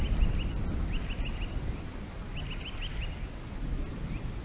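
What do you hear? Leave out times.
White-tailed eagle calling.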